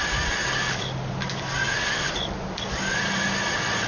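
Small twin electric motors turning a spinning fishing reel through a programmed pattern, running in spurts of about a second with short stops between, and a sharp click as the motors restart twice.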